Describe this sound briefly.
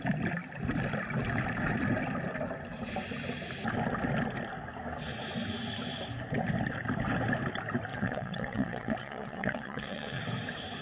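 Underwater scuba breathing through a regulator: a steady gurgle and rumble of exhaled bubbles.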